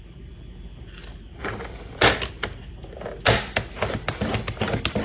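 Paper trimmer cutting a diagonal across card stock: after a quiet moment, two sharp clicks a little over a second apart, then a quick run of clicks and scrapes as the blade is worked along the cut.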